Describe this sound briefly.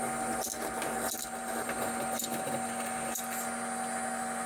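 A steady hum.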